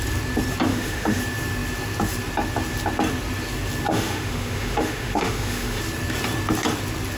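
Wooden spatula knocking and scraping against a non-stick pan while a thick potato dough is stirred and pressed, about a dozen irregular taps. The mixture is being cooked until it stiffens into a dough like vada batter.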